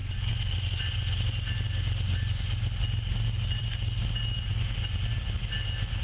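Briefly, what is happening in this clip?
Norfolk Southern coal train passing close, led by an EMD SD70ACe and a GE ES44AC diesel-electric locomotive.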